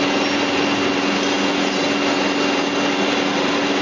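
KIMHOO CNC polygon turning machine running steadily: its belt-driven spindle and two-tool cutter head spin in step, cutting four flats on a 45 steel bar about 1 mm deep. It gives a steady hum with a few held tones over a dense hiss.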